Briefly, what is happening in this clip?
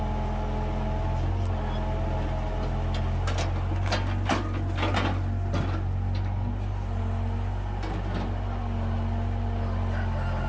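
Small tracked excavator's diesel engine running steadily under load while the bucket digs and pushes soil, with a few sharp knocks and clanks from the bucket and arm.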